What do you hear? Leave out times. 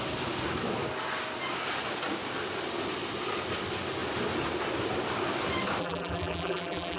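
Loaded coal cars of a freight train rolling steadily past, with wheels clattering on the rails, mixed with the hiss of the trackside sprayers pouring dust-suppressant onto the coal.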